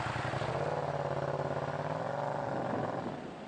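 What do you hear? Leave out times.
Yamaha MT-07's parallel-twin engine running through a Tiger full exhaust system with de-catted headers, moving slowly in traffic with a steady pulsing note.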